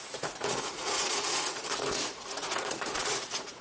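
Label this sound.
knife cutting cardboard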